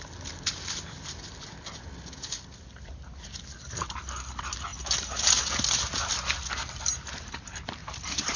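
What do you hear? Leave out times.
Dog whining.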